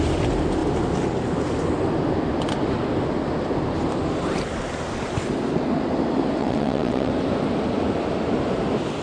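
Fast river rapids rushing, a steady, loud noise of water, with wind on the microphone. A few faint clicks of steps through brush and twigs.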